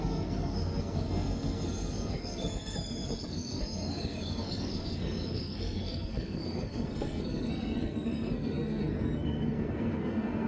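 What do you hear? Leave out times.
Indian Railways diesel locomotives led by a WDP4D and their train passing close by.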